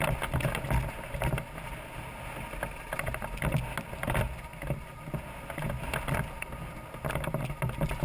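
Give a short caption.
BMW F650GS Dakar's single-cylinder engine running steadily at low speed off-road, with frequent irregular knocks and rattles as the bike jolts over a rough track.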